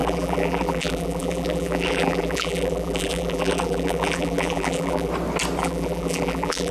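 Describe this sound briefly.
A person chewing and eating with his hands, with scattered short clicks and taps throughout, over a faint steady hum.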